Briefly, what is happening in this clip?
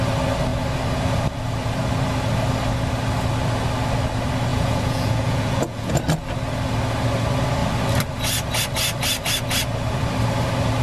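Portable fan running with a steady hum.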